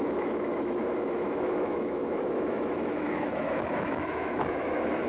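Heavy earthmoving machinery, a diesel dozer working a ripper through hard ground, running with a steady engine drone.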